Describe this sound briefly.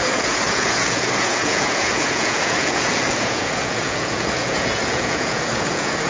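Model trains running on the layout's track.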